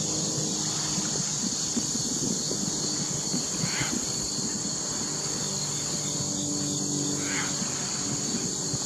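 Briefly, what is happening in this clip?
Steady chorus of summer insects: a continuous high-pitched whine over a slightly lower, pulsing trill, with a low hum underneath.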